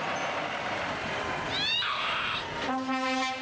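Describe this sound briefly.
Volvo FH tractor unit driving past close by, its diesel engine and tyres running steadily and loudest as it passes.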